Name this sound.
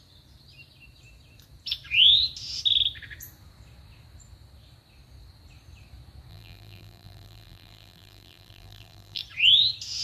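songbird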